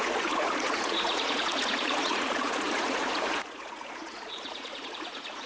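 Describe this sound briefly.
Shallow stream flowing, a steady rush of running water.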